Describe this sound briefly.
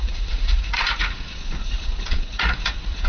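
Footsteps and knocks on the wooden planks of a treehouse, an irregular patter of hard knocks.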